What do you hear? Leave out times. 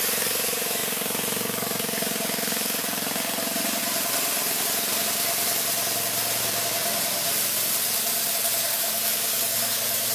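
A diesel engine runs steadily, driving a portable wheat and rice thresher, with a loud, even mechanical noise and no change in speed.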